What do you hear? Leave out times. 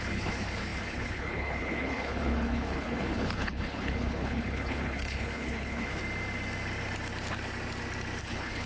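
Tractor engine running steadily to power a homemade hydraulic log splitter, growing louder a few times as the ram pushes logs through the wedge, with wood cracking and splitting.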